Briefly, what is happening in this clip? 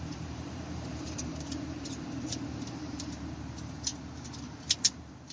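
Sharp plastic clicks and knocks from a BMW 5 Series F10 interior door panel and door handle being worked by hand with a small pry tool, over a steady low background hum.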